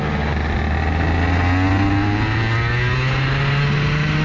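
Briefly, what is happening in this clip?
IAME KA100 100cc two-stroke kart engine under way, its note climbing steadily as the kart accelerates.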